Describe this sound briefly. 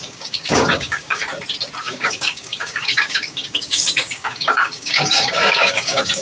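Tongs clicking and tapping against a glass bowl as pieces of fried chicken breast are lifted in and set down in it: scattered light clinks, with a few heavier knocks.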